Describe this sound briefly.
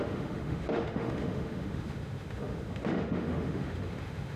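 A loud firework cake going off.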